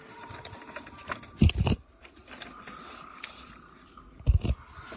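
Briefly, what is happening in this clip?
HP Officejet 4500 inkjet printer printing a page: the print carriage and paper-feed motors whine steadily with small mechanical clicks as the sheet advances.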